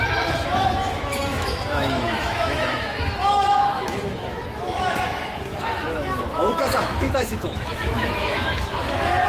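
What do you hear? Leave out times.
Futsal ball being kicked and bouncing on a wooden sports-hall floor, a few sharp thuds echoing in the large hall, amid a continual background of shouting and chattering voices.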